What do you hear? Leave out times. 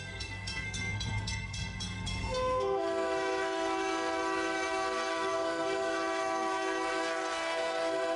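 Norfolk Southern freight train's diesel locomotive horn sounding the grade-crossing signal, long, long, short, long, as the locomotives reach the crossing. A crossing signal bell dings steadily underneath, along with the low rumble of the locomotives.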